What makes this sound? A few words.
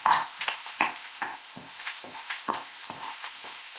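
frying onions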